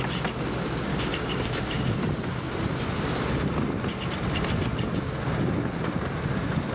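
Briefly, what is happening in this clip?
Miniature railway train, hauled by a miniature Class 55 Deltic locomotive, running along the track: a steady rumble of wheels on rail with recurring light clicks and a low steady hum.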